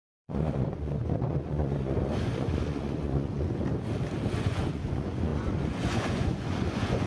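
Wind buffeting the microphone over waves washing past a sailing boat's hull at sea, cutting in suddenly about half a second in, with a brighter swash of water every couple of seconds.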